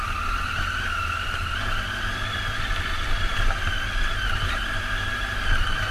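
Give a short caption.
Triumph Tiger motorcycle engine running on a rough dirt track, its pitch rising and falling gently with the throttle, over a constant low rumble of wind and road noise on the helmet camera.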